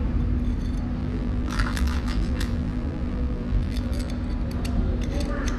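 Light metallic clicks and scrapes of a screwdriver tip and small steel type characters against a tail sealer's steel embossing bar as the characters are pushed into its slot. The clicks come in clusters about one and a half seconds in and again from about three and a half to five and a half seconds in, over a steady low hum.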